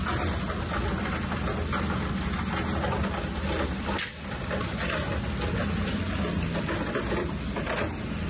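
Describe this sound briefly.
Diesel engine of a large crawler bulldozer running steadily under load, with scattered knocks and clatter from its tracks and the stone being pushed.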